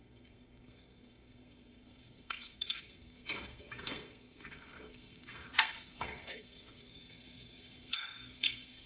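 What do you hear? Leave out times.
A metal spoon taps and scrapes against small steel ramekins and a cast iron skillet as chopped shallots, garlic and diced bacon go into melting butter.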